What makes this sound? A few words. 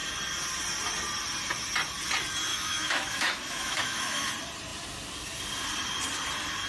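machinery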